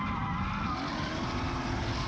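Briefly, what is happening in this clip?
Nissan Silvia S15 drift car's turbocharged SR20 engine revving hard while its rear tyres squeal and skid through a sustained drift. The engine pitch climbs several times with the throttle, and the tyre squeal wavers up and down.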